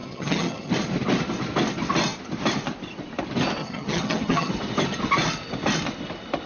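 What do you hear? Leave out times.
Hiroshima Electric Railway streetcar rolling close by.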